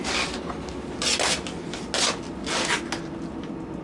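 Leftover pasta being moved from a plastic food container onto a plate: a few short scraping, rustling handling noises, the first a sharper click.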